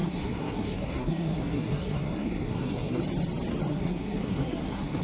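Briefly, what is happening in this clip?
MTR East Rail Line MLR train, a Metro-Cammell electric multiple unit, running out along the track. It makes a loud, steady rumble with a low hum that wavers up and down.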